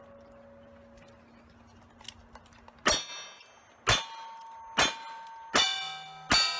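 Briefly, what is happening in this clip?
Single-action revolver shots at steel plate targets.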